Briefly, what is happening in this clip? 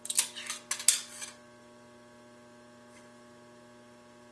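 Steady electrical hum, with short sharp crackles of clear adhesive tape being pulled off the roll and wrapped around the cut ends of twisted cord trim to keep the strands from unravelling.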